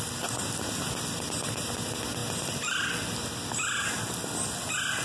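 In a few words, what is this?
animal call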